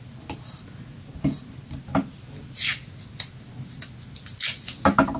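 Thin hot-foil sheet crinkling and rustling under the fingers as small pieces of low-tack tape are pressed onto it: a series of short, scattered crackles, the loudest about three-quarters of the way through.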